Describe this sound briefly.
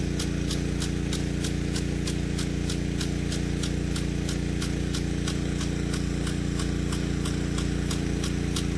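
Weathertec 10-67 impact sprinkler running, its drive arm clacking in a rapid, even ticking against the water jet.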